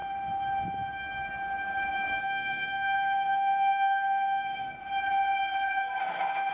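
WAP-7 electric locomotive sounding its horn in one long, steady blast as it approaches at speed. A second horn tone joins about six seconds in, over the rising noise of the oncoming train.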